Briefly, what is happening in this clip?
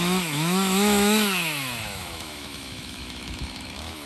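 Stihl MS 362 C 59 cc two-stroke chainsaw cutting old boards at high revs, its pitch dipping and wavering as the chain bites into the wood.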